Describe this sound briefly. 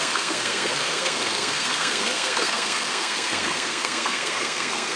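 A small forest stream running over rocks, a steady rushing and trickling of water, with faint voices in the background.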